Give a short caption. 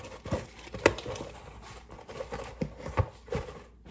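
Romaine lettuce leaves being packed by hand into a plastic food container lined with paper towel: irregular light knocks of leaves and hands against the plastic, with crisp leaf crackles.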